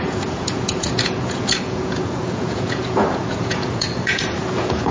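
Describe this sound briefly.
Small metal machine-kit parts being handled and fitted into a slotted metal profile rail.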